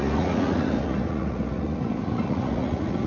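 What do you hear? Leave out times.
Steady cabin noise inside a moving Perodua Axia.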